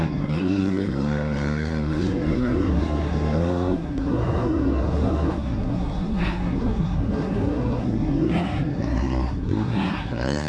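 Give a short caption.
Yamaha WR250R's 250 cc single-cylinder four-stroke engine revving hard, its pitch rising and falling again and again as the rider throttles and shifts at race pace, heard up close on the bike. Short knocks and rattles from the bike and track are scattered through it.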